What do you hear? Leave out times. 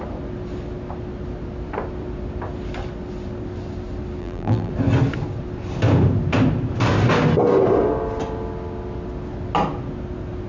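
Papers and a folder handled at a desk, with scattered taps and knocks.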